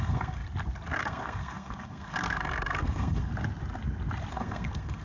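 Wind buffeting the microphone, a steady low rumble, with two short brighter noises about half a second in and again around two seconds in.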